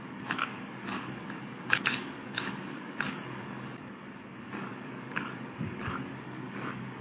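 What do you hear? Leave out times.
Kitchen knife chopping garlic cloves on a wooden cutting board.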